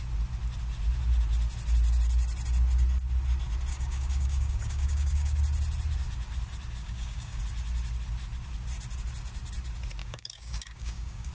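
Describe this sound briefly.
Coloured pencil rubbing back and forth on sketchbook paper as a small area is shaded in, with a low rumble underneath.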